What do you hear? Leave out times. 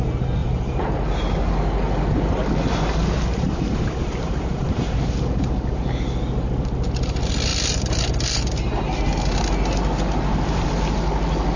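Boat engine running steadily with a constant low hum, with wind gusting over the microphone a few times.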